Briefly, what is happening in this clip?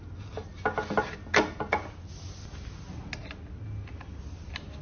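Hand tools at work on a chainsaw engine during reassembly: several runs of quick, even ratcheting clicks as fasteners are done up.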